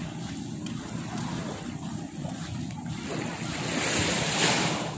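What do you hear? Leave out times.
Small waves washing onto a sandy shore, mixed with wind rumbling on the microphone.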